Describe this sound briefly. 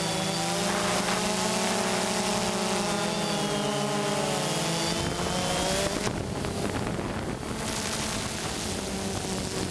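Drone motors and propellers buzzing, recorded by the camera on board, over wind rushing on the microphone. The buzz shifts up and down in pitch as the drone manoeuvres.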